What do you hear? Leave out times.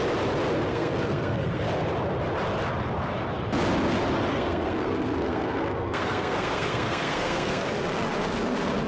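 A formation of KAI T-50B Golden Eagle jet trainers, each with a single F404 turbofan, flying low and loud just after takeoff. The roar sweeps in pitch as they pass overhead.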